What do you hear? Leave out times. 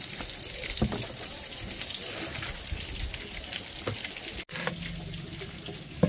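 Water running steadily in a continuous hiss.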